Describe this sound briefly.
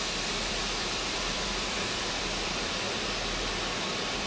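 ICE T electric multiple unit rolling slowly into a station platform, with a steady hum underneath.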